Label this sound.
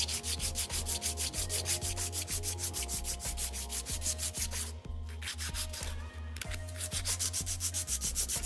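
nail file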